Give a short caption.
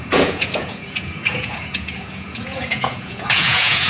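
Plastic clicks and knocks of a transforming toy helicopter-robot being twisted and folded by hand.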